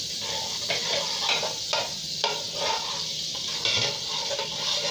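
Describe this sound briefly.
Butter sizzling as it melts in a metal pot, with a spatula stirring and scraping it in many short strokes.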